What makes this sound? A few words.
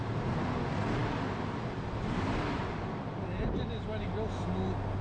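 truck engine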